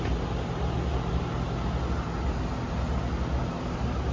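Steady low rumbling hum of a running motor, even throughout with no separate events.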